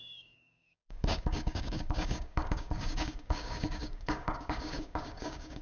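Fireworks: the tail of falling whistles fades out, then after a short gap a dense crackling of many small, sharp pops begins about half a second in and keeps going.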